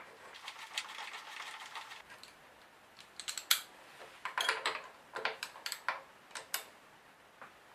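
Bolts being fitted into an aluminium motorcycle footpeg bracket by hand and with a socket ratchet. Faint handling noise comes first, then from about three seconds in scattered sharp metal clicks, several a second.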